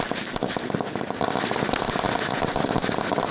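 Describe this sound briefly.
A 2,000-cracker bijli ladi, a long string of small firecrackers, going off in a dense, unbroken rapid-fire crackle of small bangs that starts abruptly.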